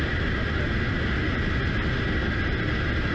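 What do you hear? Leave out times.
Steady roar of a military transport aircraft's engines and wind rushing through the open rear cargo ramp, with a steady high whine running through it.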